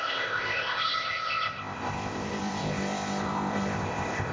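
Two-tone siren of a race escort vehicle, switching pitch about once a second and stopping under two seconds in. It is followed by the noise of vehicles passing close by, with a steady low engine hum.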